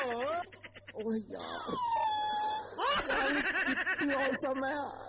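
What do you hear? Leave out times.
A voice making loud, wordless, drawn-out wailing cries, several in a row, each sweeping and wobbling up and down in pitch.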